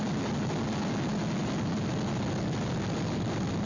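Dense barrage of festival fireworks at close range, the explosions merged into one continuous loud rumble with no break.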